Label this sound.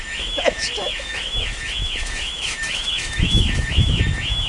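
warbling tone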